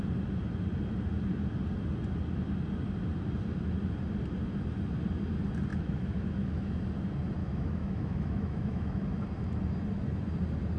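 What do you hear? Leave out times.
Steady cabin noise inside a Boeing 787-8 airliner: an even, low rush of engines and airflow that holds level throughout.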